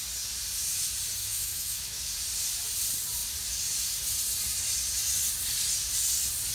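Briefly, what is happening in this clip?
Narrow-gauge steam locomotive hissing steam from its open cylinder drain cocks as it moves slowly.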